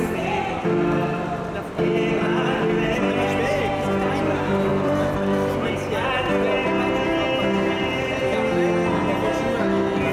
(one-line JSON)
{"title": "St Georges, Paris, France - Paris Saint-Lazare station", "date": "2016-07-20 18:00:00", "description": "A trip into the Paris Saint-Lazare station. There's an old piano in the station. Persons are using it and singing songs about Jesus.", "latitude": "48.88", "longitude": "2.33", "altitude": "46", "timezone": "Europe/Paris"}